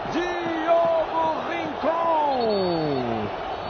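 A football commentator's drawn-out goal cry: long held vocal notes, the second sliding steadily down in pitch, over the steady roar of a stadium crowd.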